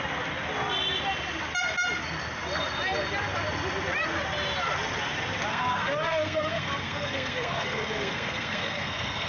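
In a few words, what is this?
traffic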